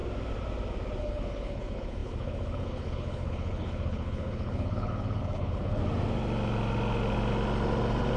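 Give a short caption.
Motorcycle riding on a mountain road: the engine running under way with wind rushing over the microphone.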